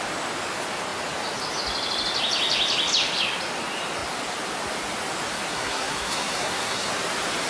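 Steady outdoor background hiss. About one and a half seconds in, a brief series of rapid high ticks, like a short trill, sounds for under two seconds.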